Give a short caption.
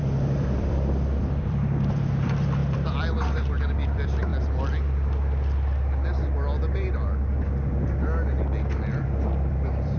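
Fishing boat's engines running steadily underway, a constant low drone with the wash of the wake over it.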